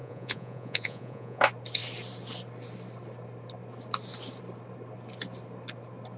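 Small knife blade scraping and picking at a 3D-printed plastic part to clean off support material: scattered faint clicks and two short soft scrapes over a low steady hum.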